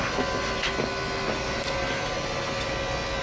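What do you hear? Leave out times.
A steady mechanical hum with faint steady tones, broken by a few soft clicks.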